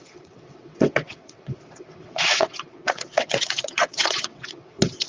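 Hands unwrapping and opening a cardboard box of trading cards: irregular sharp clicks, crinkles and short rustles of packaging, busiest in the second half.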